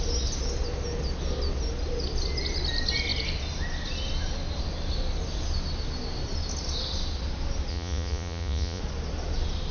Stackpole, Pembrokeshire, UK - Listening to the birds
After a beautiful long walk with my friend Brenda, we ended up in this forest, where I stood for a while just listening to the assembled birds. It was a really sunny day. I heard wood pigeons, tits, robins and maybe also blackbirds? Recorded on EDIROL R-09 with just the onboard microphones.
9 April 2015, 15:00